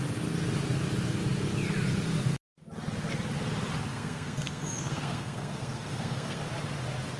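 Steady low rumble of road traffic, broken by a sudden dropout to silence for a moment about two seconds in, then resuming; a faint short high chirp sounds about four seconds in.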